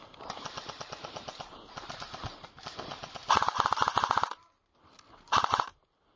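AK-74-style airsoft rifle firing full-automatic bursts of rapid, even shots. Quieter bursts run through the first three seconds. Then comes a loud burst lasting about a second, and after a short pause a brief loud burst near the end.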